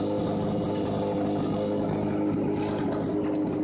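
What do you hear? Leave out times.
Portable fire pump's engine running hard at high, steady revs.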